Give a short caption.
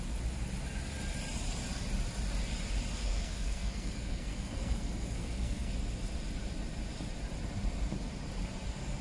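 Car driving on a rain-wet street, heard from inside the car: a low road rumble with tyres hissing on the wet surface.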